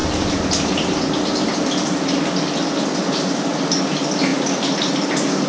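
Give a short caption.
Food sizzling and crackling in hot oil in frying pans, a steady hiss dotted with small pops, over a low steady hum.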